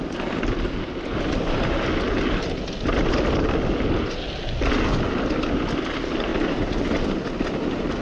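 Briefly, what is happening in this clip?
Wind rushing over the bike-mounted camera's microphone as a mountain bike descends a dirt trail at speed, with the tyres rolling over the loose surface and small rattles from the bike.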